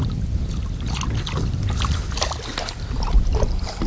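Small waves lapping and splashing against the side of a fishing boat, with a topwater musky lure swishing and splashing through the water at boatside during a figure eight, over a steady low rumble.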